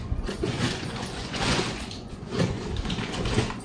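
Packaging rustling with irregular light clicks and clatter as a mixer grinder's box contents and jars are handled and unpacked.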